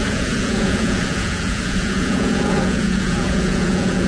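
Steady hiss of rain with a constant low drone underneath, even throughout.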